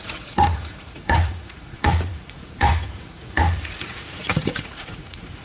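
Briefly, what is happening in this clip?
Hatchet chopping into a log.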